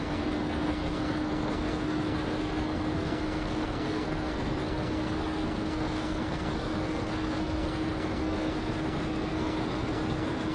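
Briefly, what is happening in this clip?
Motorcycle engine held at high revs in top gear under full throttle, its steady drone creeping slowly up in pitch as the bike gains speed, with heavy wind rush over it.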